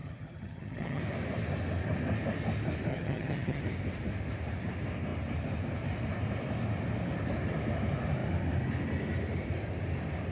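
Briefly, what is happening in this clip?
Freight cars rolling past at speed with a steady rumble.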